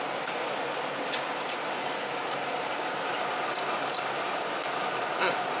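Cutlery clinking and scraping against a plate while eating: a handful of light, sharp clicks scattered over a steady background hiss.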